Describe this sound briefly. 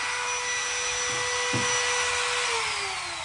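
Handheld trim router with a 5/16-inch rounded bit spinning up to a steady high whine and cutting a groove into the plastic top trim of a chest freezer.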